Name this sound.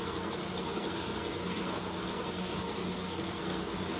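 milling machine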